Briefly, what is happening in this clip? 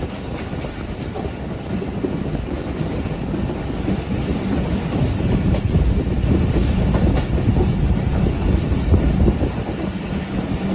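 Passenger train coaches running on jointed track, heard from an open doorway: a steady rolling rumble of wheels on rails with irregular clicks as the wheels pass rail joints.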